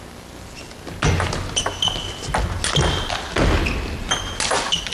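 Table tennis rally: the celluloid ball clicking sharply off rackets and table in quick, irregular succession, starting about a second in, some hits followed by a short high ring.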